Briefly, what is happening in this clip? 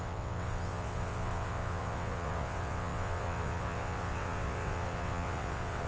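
Steady outdoor background: a constant low rumble under a steady high-pitched insect drone.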